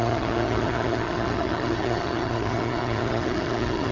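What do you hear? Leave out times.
Ship-mounted grab crane's diesel engine running steadily as the clamshell grab is worked through an unloading cycle, with a strong low hum.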